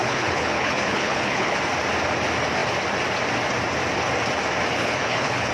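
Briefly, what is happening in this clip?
Steady rushing noise throughout.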